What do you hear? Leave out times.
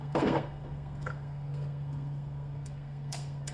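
Scattered plastic clicks and knocks as an oval LED camper light fixture is handled and its lens cover is taken off.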